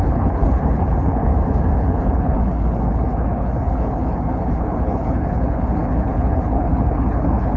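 Ferromex diesel-electric locomotives' engines running close by: a steady low rumble with no break.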